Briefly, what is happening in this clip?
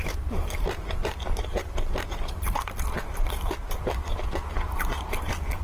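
Close-miked chewing and crunching of peanuts in chili sauce: dense, crisp crackles and wet mouth sounds, one after another, over a steady low hum.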